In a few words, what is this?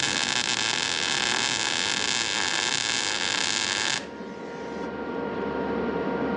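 welder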